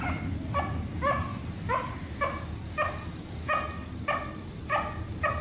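Bulldog puppy yipping and whining in short, high calls, about ten in a steady string at roughly two a second: a puppy fussing and complaining.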